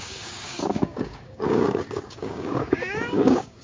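A rubber balloon being blown up by mouth: several rough puffs of breath forced into it, with a short squeak about three seconds in.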